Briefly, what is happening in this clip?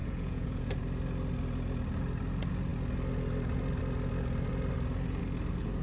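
2021 Ski-Doo 850 Turbo's two-stroke twin running steadily, spinning the track so its alignment can be checked.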